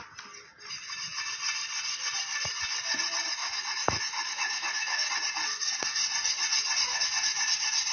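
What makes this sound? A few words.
scrubbing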